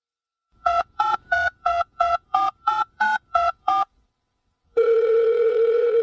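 Phone keypad dialing a number: ten short touch-tone (DTMF) beeps at about three a second, each a different pitch pair. About a second later a loud steady tone starts on the line as the call rings through.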